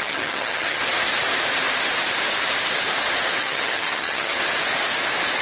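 Heavy rain falling steadily, a constant even hiss.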